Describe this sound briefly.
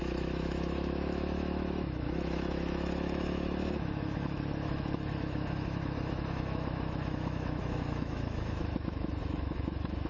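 2009 Yamaha YZ450F's single-cylinder four-stroke engine running as the bike is ridden down a dirt road.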